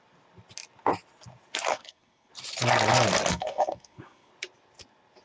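Cardboard trading-card box and foil card packs being handled: a sharp tap about a second in, a short rustle, then a longer rustle around three seconds in as the packs are pulled from the box.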